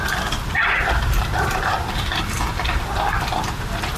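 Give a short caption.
A dog barking repeatedly in short runs of several barks, with pauses between runs, over a steady low background rumble.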